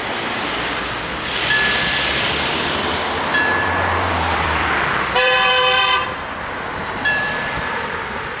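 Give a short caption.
Cars driving over a level crossing, their road noise swelling as they pass.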